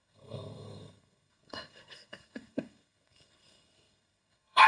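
Lhasa Apso giving a short low growl, then a few short, quieter sounds, then one loud bark near the end.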